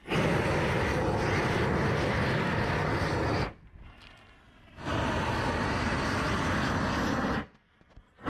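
Greenwood handheld propane torch burning with a loud, steady rush of flame, in two long stretches of about three seconds each and a short one near the end, much quieter in between.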